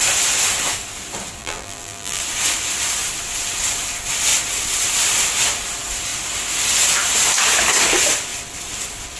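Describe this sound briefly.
Rustling and scraping as a kitten wearing a plastic cone collar shifts about on fabric bedding.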